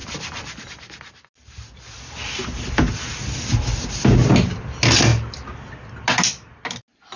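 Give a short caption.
Rubbing and scraping handling noises.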